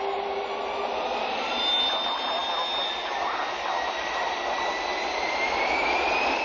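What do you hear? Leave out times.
Business jet's rear-mounted jet engines spooling up for a takeoff roll.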